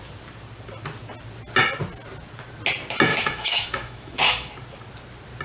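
Kitchen utensils and dishes clinking: several sharp clinks and scrapes of metal on crockery while raw steak is cut into strips, the loudest about four and a half seconds in.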